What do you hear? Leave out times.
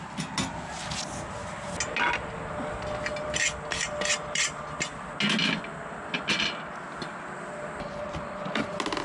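Camp kitchen gear being handled: wooden boards and metal cookware and stove parts knocking and clattering against a plastic crate as they are unpacked and set up. The knocks come irregularly.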